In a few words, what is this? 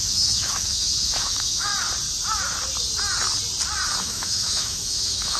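crow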